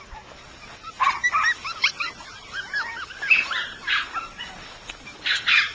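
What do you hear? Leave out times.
Jack Russell Terrier puppies yapping in short, high-pitched bursts again and again.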